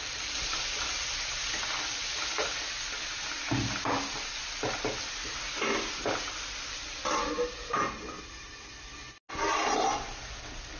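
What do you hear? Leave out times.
Onion–tomato masala frying in oil in a nonstick kadai: a steady sizzle as it is stirred with a wooden spatula, which knocks and scrapes against the pan several times. The onions are well wilted, the stage at which crushed garlic, ginger and shallots go in for a chicken roast.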